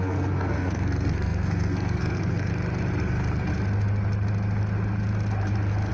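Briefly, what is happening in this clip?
Kawasaki EN500 Vulcan's parallel-twin engine running at cruising speed, a steady low drone that shifts pitch a few times, with wind and road noise over it.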